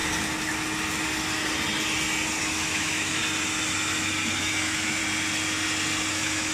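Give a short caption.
Flake ice machine's ice generator running: a steady rush of water flowing over the evaporator drum, with a steady hum from the machine underneath.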